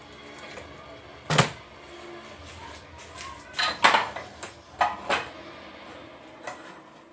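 A few sharp knocks and clatters from household things being handled, such as cupboard doors or dishes. The loudest come about one and a half seconds in and again around four seconds in, with two smaller ones soon after.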